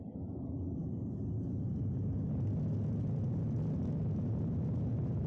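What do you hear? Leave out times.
Jet airliner's engines heard from inside the cabin over the wing, spooling up to takeoff thrust.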